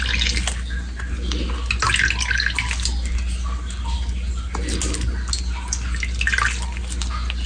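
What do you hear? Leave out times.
Metal ladle pressing and scraping wet celery pulp against a stainless mesh strainer, with juice dripping into the bowl below. It comes in several short, faint bursts of wet rubbing.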